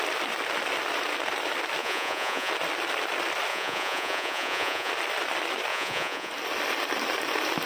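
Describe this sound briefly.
Heavy rain falling steadily, a dense crackling hiss of drops striking the ground and surfaces.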